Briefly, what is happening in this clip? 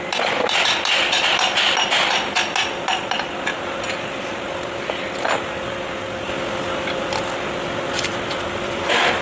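Hammer tapping on the metal parts of a Kubota B1502 front axle gear case during assembly: a quick run of light taps, a pause.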